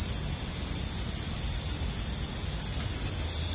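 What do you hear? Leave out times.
A chorus of insects, likely crickets, chirping in a steady rapid pulse.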